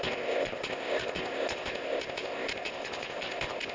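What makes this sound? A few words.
rifle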